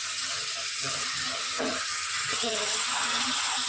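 Onions, tomatoes and ginger-garlic paste sizzling in hot oil in a non-stick kadai while a wooden spatula stirs them, with a single knock about two seconds in.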